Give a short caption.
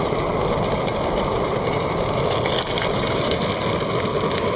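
Portable gas-canister camping stove burning with a steady, loud hiss.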